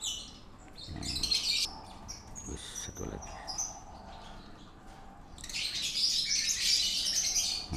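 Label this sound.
birds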